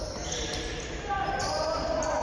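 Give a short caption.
Pickup basketball on a hardwood gym floor: a basketball bouncing repeatedly as it is dribbled, sneakers squeaking, and players calling out, all echoing in a large gym.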